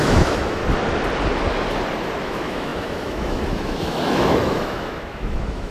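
Ocean surf breaking and washing up over the sand at the water's edge, swelling as a wave comes in about three and a half seconds in.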